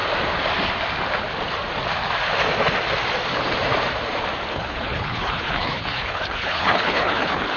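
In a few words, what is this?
sea waves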